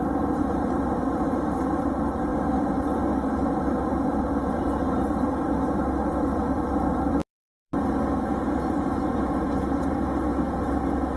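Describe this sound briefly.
Steady cabin drone of an Airbus A320 airliner in flight, with engine and airflow noise heard from a window seat.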